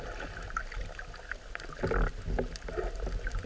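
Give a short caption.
Muffled sloshing and rushing of water heard through an underwater camera housing, with a low rumble and a few short knocks.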